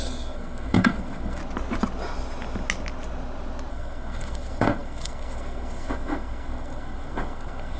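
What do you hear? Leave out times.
Hard 3D-printed plastic parts and steel LM10UU linear bearings being handled and pushed together on a wooden desk: a few sharp clicks and knocks.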